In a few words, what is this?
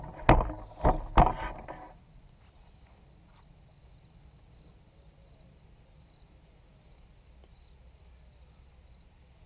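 rumble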